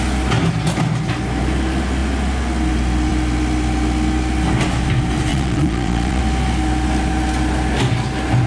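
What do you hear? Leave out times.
Komatsu PC78US mini excavator's diesel engine running steadily under load as it demolishes a brick wall, with a steady tone over the engine hum. Scattered knocks and crashes of breaking masonry and falling debris come throughout.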